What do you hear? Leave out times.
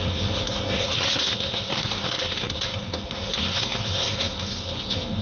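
Automatic tunnel car wash heard from inside the car: a steady machinery hum with a constant tone under water spraying against the glass.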